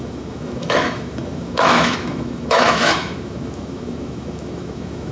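Spatula scraping through thick gravy in a skillet as it is stirred: three short scrapes about a second apart, the second the loudest.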